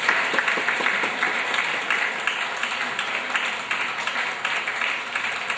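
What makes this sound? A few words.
audience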